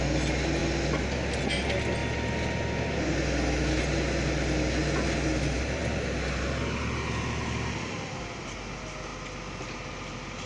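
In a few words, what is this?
excavator engine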